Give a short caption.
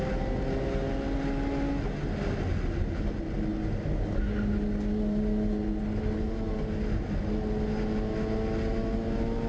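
Mazda RX-8's two-rotor Wankel rotary engine at racing speed on track. It climbs in pitch under hard acceleration, drops sharply at gear changes, and falls when slowing for corners, over wind and road noise.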